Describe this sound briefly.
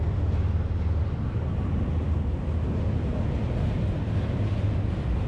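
Freight train rolling past.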